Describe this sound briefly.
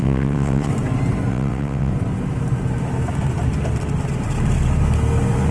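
A car driving slowly, with a steady low rumble of engine and road noise.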